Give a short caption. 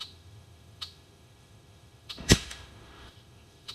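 A few faint short clicks as a gray squirrel eats peanuts on a stump.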